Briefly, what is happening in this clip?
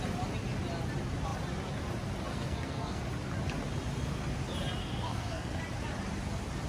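Busy city street ambience: a steady low rumble of traffic with the voices of people around.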